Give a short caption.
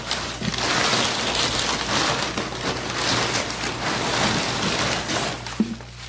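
Crumpled brown packing paper rustling and crinkling as hands dig through a cardboard shipping box.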